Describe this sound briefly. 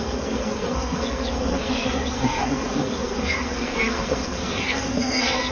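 Honeybee colony in an open hive humming: a faint, steady low buzz of many bees.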